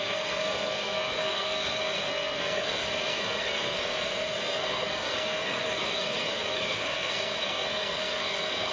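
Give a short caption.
Turbofan engines of a Lockheed C-5 Galaxy running at taxi power: a steady jet whine with a high, thin tone over a continuous rushing roar.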